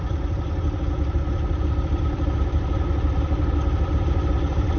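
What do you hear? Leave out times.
Heavy diesel engine running steadily with a low hum.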